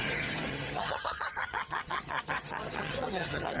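Men talking in quick syllables, over the steady noise of passing road traffic that is most noticeable in the first second.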